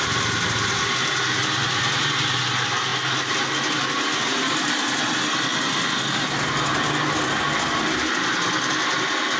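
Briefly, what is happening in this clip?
BIRO commercial bandsaw running steadily, its electric motor and blade turning with a constant mechanical hum.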